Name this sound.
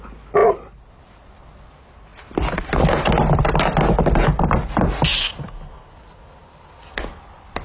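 dog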